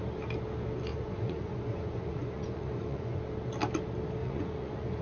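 A steady low hum with a few faint, scattered crisp clicks, the clearest one nearly four seconds in.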